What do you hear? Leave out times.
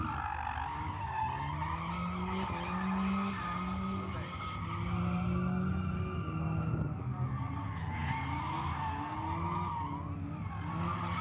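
Toyota MR2 drifting: the engine revs up and down again and again while the tyres squeal in long, wavering screeches, with only brief breaks.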